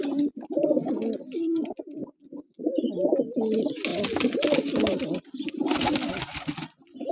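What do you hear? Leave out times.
A flock of domestic lowflyer pigeons cooing continuously, many overlapping low coos.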